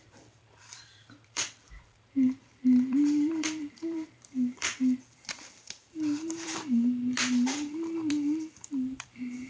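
A few sharp snips and clicks as doll packaging is cut open with scissors, with a child humming a wandering tune between them.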